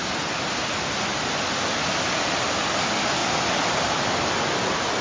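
Fast-flowing mountain river rushing and churning white over rocks close by, a steady, even wash of water noise.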